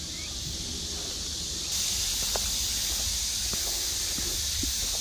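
Steady high-pitched drone of summer insects, louder after a cut about two seconds in, with footsteps on a paved path.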